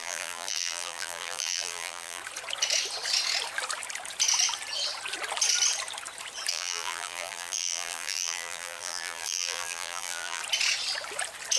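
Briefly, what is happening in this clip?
Female pelatuk sampit, a caged woodpecker, giving a long string of short, sharp, high call notes in quick succession.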